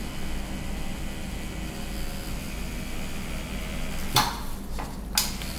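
Electric tattoo machine buzzing steadily in a small room, with two short clicks about four and a half and five and a half seconds in.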